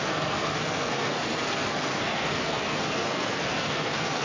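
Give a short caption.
Steady, loud noise of a Tyrannosaurus waste shredding and sorting line running, heard at the heavy-fraction discharge of its air classifier.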